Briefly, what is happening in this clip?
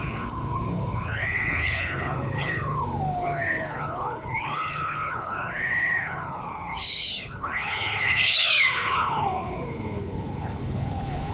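Domestic cats in a fighting standoff, giving long drawn-out yowls that rise and fall in pitch, one after another.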